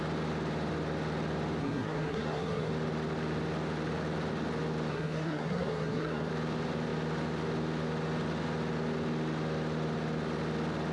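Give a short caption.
Cessna 140's four-cylinder piston engine and propeller running at a steady, unchanging drone.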